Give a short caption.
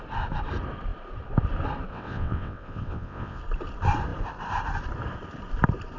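River water splashing and lapping against a kayak.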